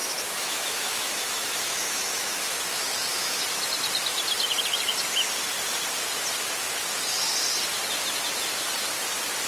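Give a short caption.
Waterfall pouring steadily.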